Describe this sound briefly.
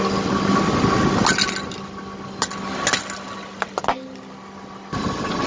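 Hard plastic objects, disposable lighters among them, cracking, snapping and crunching under a slowly rolling car tyre, in several separate bouts of sharp cracks with quieter gaps between. The car's engine runs underneath.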